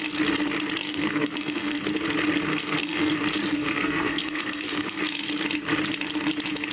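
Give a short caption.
Small electric motor running steadily with a constant hum, driving a homemade bamboo grinding mill, with a continuous rattling grind as kernels are milled into flour.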